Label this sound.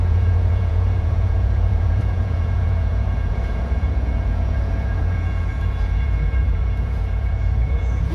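train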